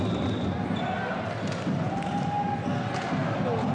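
Spectator crowd in a large indoor sports hall during a volleyball match, a steady mass of voices with scattered thuds of the ball being played.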